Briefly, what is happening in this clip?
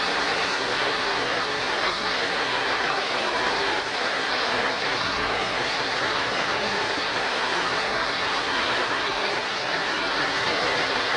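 Heavy rain falling in a steady, even downpour.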